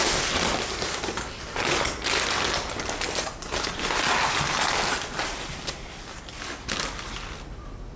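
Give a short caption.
Plastic wrap and baking paper crinkling and crackling as they are peeled off a rolled sponge cake, with many sharp crackles.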